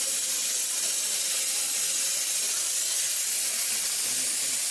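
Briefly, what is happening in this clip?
Multiplaz 3500 steam-plasma torch burning with a steady, loud hiss while its flame plays on a metal pipe.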